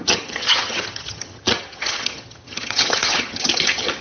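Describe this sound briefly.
Hands squeezing and pressing a large mass of slime mixed with foam beads, giving irregular bursts of sticky crackling and sharp pops.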